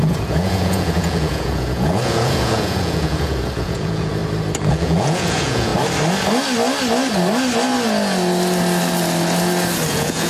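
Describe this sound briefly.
Kawasaki ZX-6R inline-four motorcycle engine in a homebuilt off-road buggy, running under way, its pitch rising and falling as the throttle is worked.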